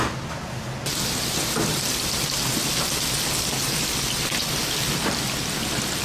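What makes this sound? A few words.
deep fryer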